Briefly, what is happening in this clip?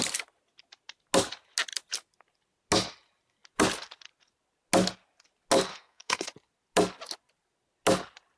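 Light pack axe (a hatchet head on a 19.5-inch handle) chopping into a felled tree trunk.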